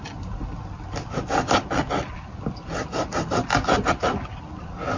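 Rubbing and scraping: an irregular run of short strokes with sharp clicks, from about a second in to near the end.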